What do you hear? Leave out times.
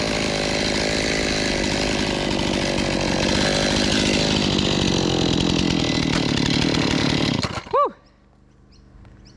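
Stihl top-handle chainsaw running at full throttle, cutting through a tree trunk.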